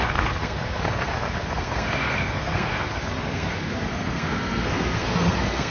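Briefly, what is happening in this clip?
Wind buffeting the microphone over a steady low rumble.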